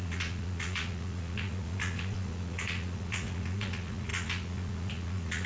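Keys on a Xinmeng M71 gasket-mounted aluminium mechanical keyboard, fitted with factory-lubed Outemu Crystal White switches and a PC plate, pressed one at a time, about two clacky keystrokes a second. A steady low electrical hum runs underneath.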